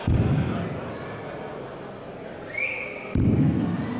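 Two darts thudding into a bristle dartboard, one just after the start and one about three seconds later, each followed by a short echo in a large hall.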